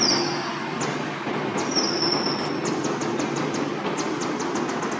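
Steady outdoor background noise with a rapid high ticking, about four to five ticks a second. Two short high-pitched whistling calls come at the start and about two seconds in.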